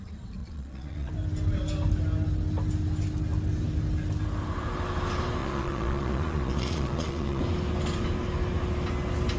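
Low engine rumble with a steady hum that comes in about half a second in and grows louder.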